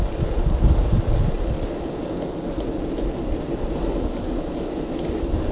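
Wind buffeting an action camera's microphone with tyre rumble from a bicycle being ridden on asphalt, a steady low rumble with a few faint light ticks.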